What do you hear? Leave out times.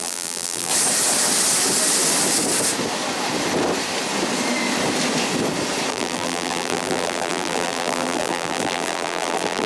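Running noise of a moving Mumbai suburban train heard from aboard, with the clickety-clack of wheels on the rails, as a Western Railway passenger train passes close on the next track.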